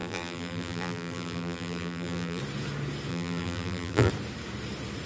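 Steady low hum, with a single sharp knock about four seconds in as a glass mug is set down on the table.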